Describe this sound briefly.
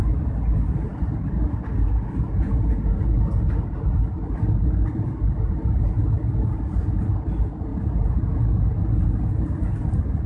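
Steady cabin noise of an Airbus A320-200 on approach: engine hum and airflow rumble heard from inside the cabin, with a few faint clicks.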